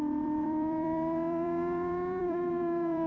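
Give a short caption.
1999 Suzuki GSX-R 750's inline-four engine running at high revs under throttle.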